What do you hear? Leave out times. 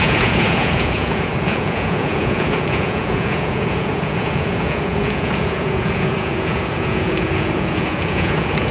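Inside a moving city transit bus: steady engine drone and road noise.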